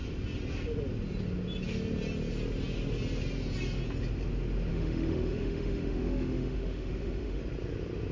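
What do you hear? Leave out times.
Road traffic passing.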